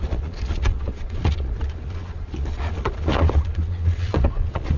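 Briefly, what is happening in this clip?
Plastic pillar trim panel of a Volkswagen Passat wagon being pressed and knocked against its mounting clips: scattered sharp clicks and knocks over a low rumble. The panel does not snap home, because one of its clips is bent.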